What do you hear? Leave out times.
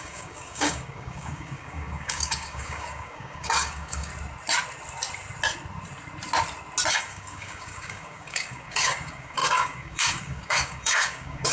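Metal spoon scraping and clinking against a wok while stirring a thick mix of grated jackfruit, coconut milk and dried anchovies. The sharp strokes come repeatedly at an uneven pace.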